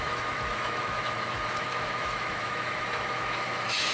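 Steady diesel-engine sound from the sound-equipped HO-scale model GP40-2 locomotives, with a constant whine and low rumble, as the model tank cars roll along the track. A short hiss comes near the end.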